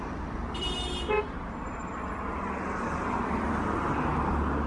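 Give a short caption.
Cars passing in steady road traffic.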